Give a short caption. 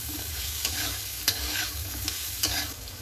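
Metal spatula scraping and clacking against a kadhai as fried paneer and potato pieces are stir-fried with capsicum and onion, over a steady sizzle.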